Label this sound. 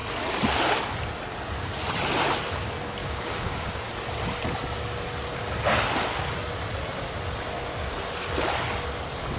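waves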